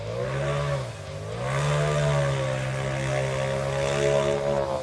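Side-by-side UTV engine revving hard in a deep mud hole: the revs dip and rise twice, then are held high for about three seconds with the machine stuck in the mud, and drop off about four and a half seconds in.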